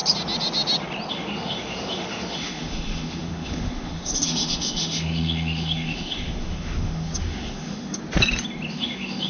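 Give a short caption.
Wild songbirds calling around a seed feeder: runs of short, quick chirps repeating over and over, with a few higher calls in between, and a few sharp knocks.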